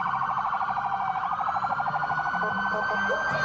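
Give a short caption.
Emergency-vehicle sirens driving by.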